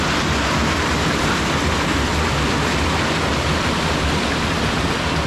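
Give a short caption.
Steady rushing of white water from the Alb, a Black Forest mountain stream cascading down the Menzenschwand waterfall gorge.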